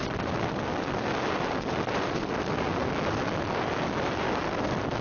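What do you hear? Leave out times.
Wind rushing over the microphone of a camera on a moving motorbike.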